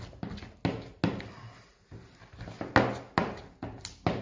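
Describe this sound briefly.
A hand slapping and beating a soft yeast dough made with boiled cauliflower in a plastic bowl.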